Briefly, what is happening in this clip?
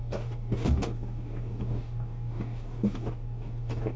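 Steady low electrical hum.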